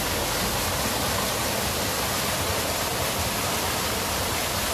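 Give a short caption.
Several thin streams of water falling from a planted rock wall into a pool: a steady, even rush of splashing water.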